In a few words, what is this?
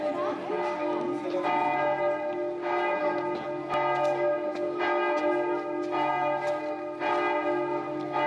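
church bell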